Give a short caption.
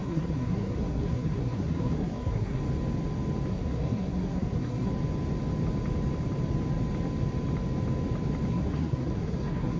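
Steady engine and airflow noise of an Embraer E175 airliner, from its two General Electric CF34 turbofans, heard from inside the plane.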